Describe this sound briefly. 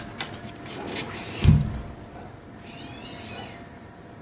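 A cat meowing.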